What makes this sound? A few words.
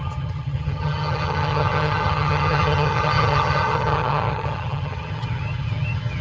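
train horn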